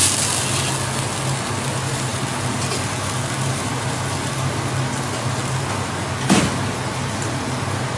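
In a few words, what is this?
spoon stirring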